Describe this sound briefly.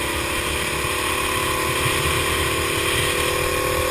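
Go-kart engine running hard under load, heard from aboard the kart.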